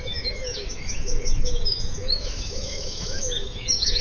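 Birds chirping faintly outdoors, in series of short, quick chirps.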